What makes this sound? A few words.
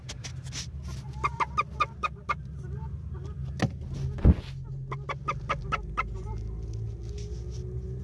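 chicken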